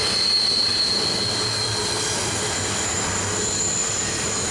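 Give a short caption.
Steel wheels of a long freight train squealing against the rail as the cars round a curve. Several high, steady squeal tones come and go and overlap at different pitches, over the continuous rumble of the cars rolling by.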